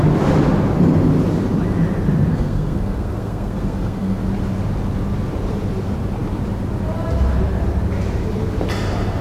Dzerginsk, Nikolo-Ugreshsky Monastery, inside Nikolsky Cathedral
22 May 2011, ~16:00